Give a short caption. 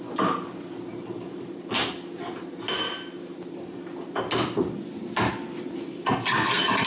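Metal tools being handled: a handful of separate sharp clinks and knocks with a short metallic ring.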